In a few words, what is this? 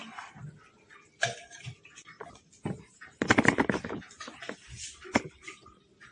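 cooking pot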